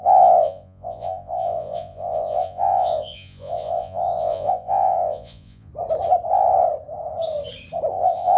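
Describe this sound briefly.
Spotted doves cooing in the 'thúc' rousing style, one low coo phrase after another with only short breaks between them. Faint high chirps come through now and then.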